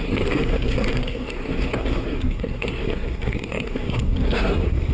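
Loose rock and gravel crunching on a steep, rocky mountain-bike trail: scattered small clicks and crunches over a low rumble.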